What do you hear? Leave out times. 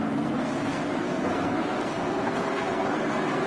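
A pack of late model stock car V8 engines running together at caution pace, several engines overlapping in a steady drone.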